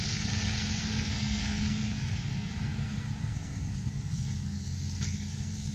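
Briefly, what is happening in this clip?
Versatile 550 DeltaTrack's 15-litre Cummins diesel running steadily under load as the tracked tractor pulls a 14-bottom moldboard plow past.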